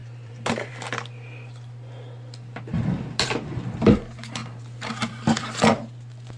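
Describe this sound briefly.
Small metal multi-tool set down with a clack on a wooden desk.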